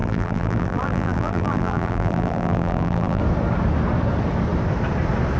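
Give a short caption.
Outdoor wind rumbling on the microphone, a steady low noise that stays even throughout.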